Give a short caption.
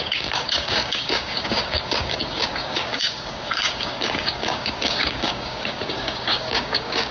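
Close-up eating sounds: crunchy chewing and biting, with many sharp crunches and clicks and the crinkle of the plastic bag as the food is handled.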